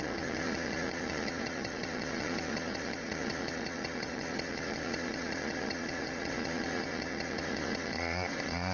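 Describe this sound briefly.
Husqvarna 565 two-stroke chainsaw being pull-started.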